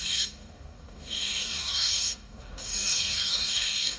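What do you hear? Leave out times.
Steel machete blade being sharpened on a whetstone.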